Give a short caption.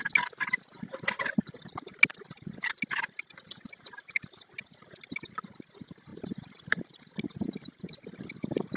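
Outdoor storm ambience from a stork-nest webcam's microphone, sped up sixteen times, so it becomes a dense, rapid crackle of short knocks with low surging rumbles.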